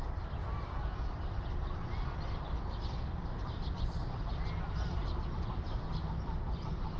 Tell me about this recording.
07:00 Berlin, Buch, Moorlinse - pond, wetland ambience